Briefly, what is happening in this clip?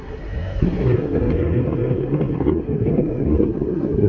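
Thunder from a lightning strike about 1 km away.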